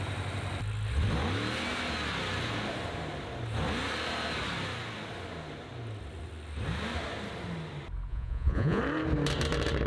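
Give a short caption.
BMW M5's S63 4.4-litre twin-turbo V8, fitted with Dinan carbon-fibre cold air intakes and turbo inlet pipes, idling steadily just after starting.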